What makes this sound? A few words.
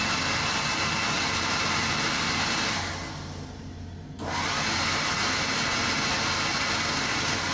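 hand dryer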